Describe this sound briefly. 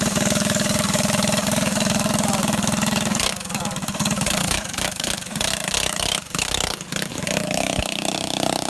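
Small single-cylinder minibike engine running steadily.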